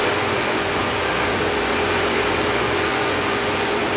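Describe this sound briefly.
Steady mechanical hum of aquarium equipment.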